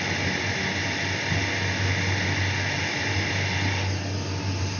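Steady low machine hum with a hiss over it, like a running kitchen fan; the hiss drops away about four seconds in.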